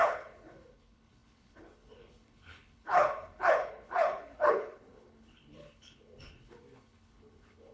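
A dog barking: one bark at the start, then a run of four quick barks about half a second apart a few seconds later.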